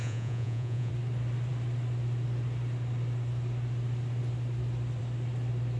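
Steady low hum of an idling vehicle engine.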